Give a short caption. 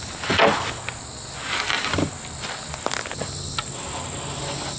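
Insects drone steadily in a high, even tone. Over it come scattered wooden knocks and bumps as a lumber board is carried and set against the posts.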